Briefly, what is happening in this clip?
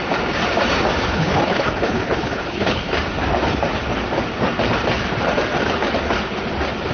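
Moving train heard from inside a carriage: a steady rumble of wheels on the track with a running clickety-clack of clicks over the rail joints.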